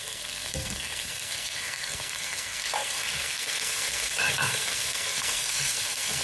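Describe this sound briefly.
Food frying and sizzling in a cooking pan, with sharp knocks and scrapes of a stirring utensil at intervals.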